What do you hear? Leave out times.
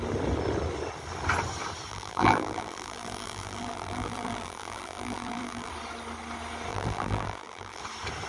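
Caterpillar hydraulic excavator at work, its diesel engine running with a steady hum and a held hydraulic whine. Occasional sharp knocks come from the bucket.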